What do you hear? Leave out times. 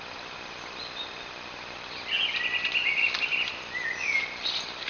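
A songbird singing in short phrases.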